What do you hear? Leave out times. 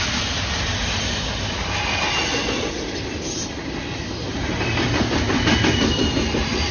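A train passing close by on the main line: steel wheels clattering in a quick rhythm over the rail joints, with a heavy rolling rumble.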